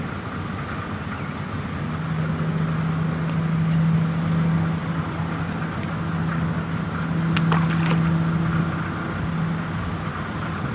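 Steady low hum of an engine that comes in about one and a half seconds in, swells and eases twice, and fades near the end, with a single sharp click about seven and a half seconds in.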